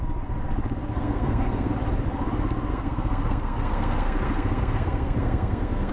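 Motorcycle engine running steadily while riding at low speed in traffic, with a dense low rumble on the bike-mounted camera microphone.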